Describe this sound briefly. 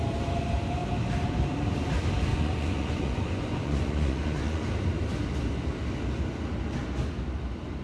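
521 series electric train pulling away from a station platform. The motors give a whine that rises in pitch as it speeds up, over a rumble of wheels on rail that grows louder as the cars pass, with a few faint clicks from the track.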